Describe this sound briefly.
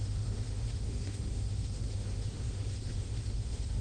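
Small indoor waterfall: water pouring steadily off a rock ledge and splashing onto pebbles below.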